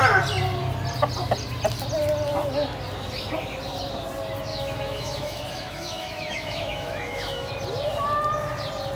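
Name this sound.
rooster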